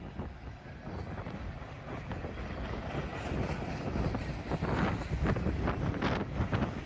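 Freight train of covered hopper cars rolling past: a steady rumble of steel wheels on rail with a run of clacks and knocks from the wheels, growing louder about halfway through.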